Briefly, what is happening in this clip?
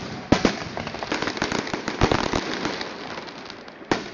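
Aerial fireworks display.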